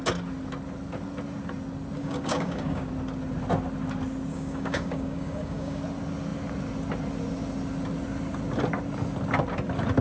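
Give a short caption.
JCB backhoe loader's diesel engine running with a steady droning tone as the backhoe digs, its steel bucket knocking and scraping against river stones and gravel at irregular moments.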